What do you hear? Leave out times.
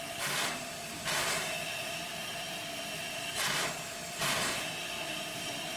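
C56-class steam locomotive standing with steam up: a steady hiss of steam, broken by short sharp puffs of exhaust that come in pairs.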